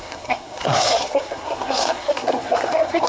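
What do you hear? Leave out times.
A flock of chickens clucking while feeding on scattered corn: many short, overlapping calls.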